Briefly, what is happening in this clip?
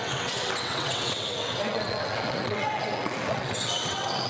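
Game sounds on a hardwood basketball court in a large gym: voices of players and onlookers echoing in the hall, with a basketball bouncing off the floor.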